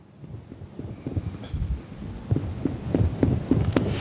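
Finger-on-finger chest percussion: a quick run of soft, dull taps of fingertips striking a finger laid flat on the left lower chest, about four or five a second, growing louder after the first second. The note expected over this area is tympanic.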